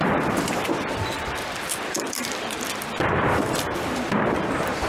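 Aerial firework shells bursting: a string of sharp bangs with rolling echoes, the loudest just after the start and about three and four seconds in.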